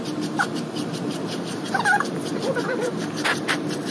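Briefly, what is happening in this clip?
Dalmatian whining in short high-pitched whimpers several times while being bathed, over a steady low hum.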